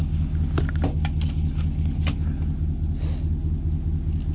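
Pickup truck engine idling steadily, with a few light clicks and knocks of gear being handled in the truck bed.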